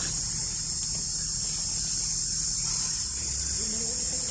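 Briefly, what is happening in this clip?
Chorus of insects making a loud, steady high-pitched drone without a break.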